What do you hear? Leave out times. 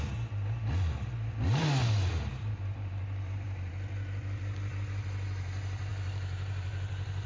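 1985 Suzuki GSX550E Katana's air-cooled inline-four idling with the bike standing still.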